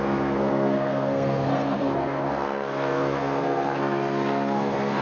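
Steady, loud engine drone holding one even pitch.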